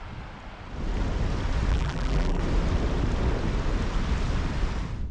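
Rushing noise of wind buffeting the microphone over a flowing mountain stream. It swells about a second in and cuts off suddenly near the end. A few footsteps crunch on loose slate just after.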